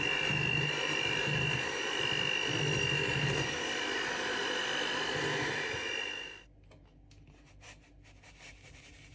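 Electric hand mixer running steadily with a high whine, its beaters churning a thick butter-and-pudding cream in a stainless steel bowl, then switched off abruptly about two-thirds of the way through. Only faint light taps and ticks follow.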